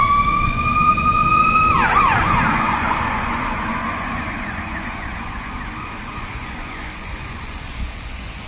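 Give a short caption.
Emergency vehicle siren in a wail.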